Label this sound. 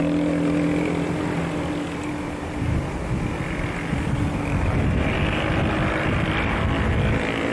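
engine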